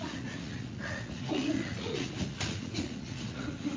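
Children wrestling on a carpeted floor: scuffling and shuffling of bare feet and bodies, with a few short thumps about two and a half seconds in, heavy breathing and faint voices.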